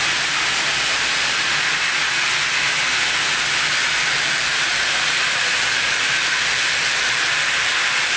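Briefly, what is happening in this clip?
A steady, loud hiss of noise, strongest in the upper-middle range, with a faint low hum beneath; it does not change.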